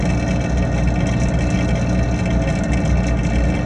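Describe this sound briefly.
Steady hum of the pond's water pump and filter running, heard through an underwater camera, with several fixed tones over a constant wash of water noise.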